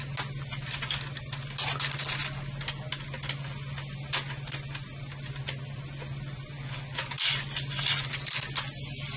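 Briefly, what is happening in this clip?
Scattered small clicks and rattles of plastic wire connectors being unlatched with needle-nose pliers and pulled from a circuit breaker's secondary mounting bracket.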